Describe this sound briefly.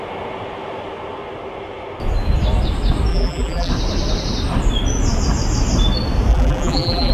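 GWR Class 150 Sprinter diesel multiple unit running past, its diesel rumble fading away.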